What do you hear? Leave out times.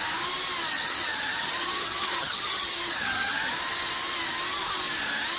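Small FPV drone's electric motors and propellers whining, the pitch wavering up and down as the throttle changes, over a steady rushing hiss.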